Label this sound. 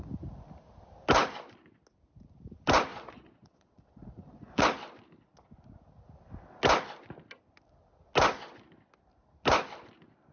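pistol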